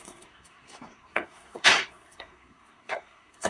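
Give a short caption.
Hands rummaging in a cardboard box of toy packaging: scattered light clicks and rustles of cardboard and plastic.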